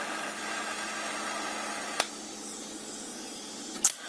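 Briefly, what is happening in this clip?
TIG welding arc running on the steel outer race of a taper roller bearing, melting it so the race shrinks and can be pulled from its blind bore.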